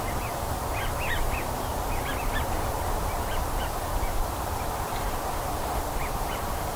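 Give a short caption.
A flock of geese and ducks calling, many short honks and calls scattered through, some overlapping, over a steady low background rumble.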